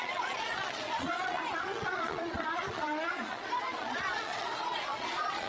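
A crowd of children chattering and calling out, many voices overlapping with no single voice standing out.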